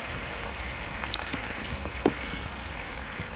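Steady high-pitched drone of forest insects, one unbroken tone, with a faint trickle of broth poured from a ladle back into a wok and a single light click about two seconds in.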